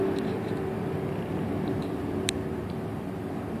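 Low, steady room background noise with a faint hum, broken by two small sharp clicks, one about halfway through and one just before the end.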